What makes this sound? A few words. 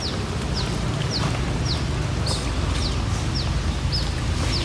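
bird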